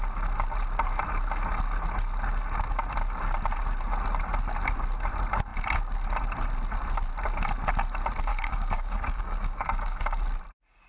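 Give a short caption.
Bicycle rolling fast along a leaf-strewn dirt trail, heard through a handlebar-mounted camera: steady rumble and wind buffeting on the microphone, with frequent rattling clicks from the bike.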